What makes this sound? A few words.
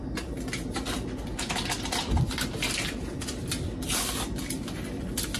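seasoning packet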